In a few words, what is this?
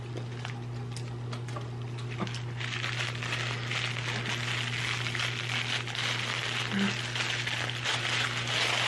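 wrapping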